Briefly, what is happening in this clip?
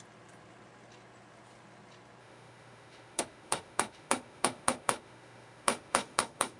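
Hammer striking a steel punch on thin stainless steel sheet backed by a vise used as an anvil.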